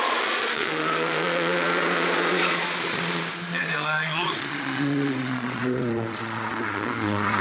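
VW Golf GTI hill-climb race car's engine revving hard through a tight bend. The pitch climbs and drops several times as the driver works the throttle and changes gear, with the sound nearing and then pulling away.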